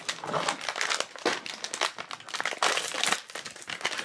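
A foil wrapper bag crinkling and crackling in irregular bursts as it is handled and pulled open by hand.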